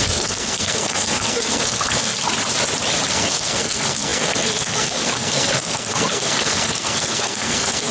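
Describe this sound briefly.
Heavy rain falling steadily, a dense patter of drops on wet stone and splashing into flowing muddy water.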